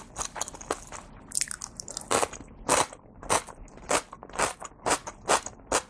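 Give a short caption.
Close-miked chewing and biting of mouthfuls of Korean dumplings, a steady run of short wet mouth clicks.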